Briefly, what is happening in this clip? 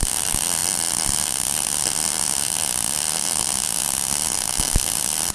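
Wire-feed welder arc crackling steadily as a build-up bead is laid on a worn tractor clutch pedal shaft.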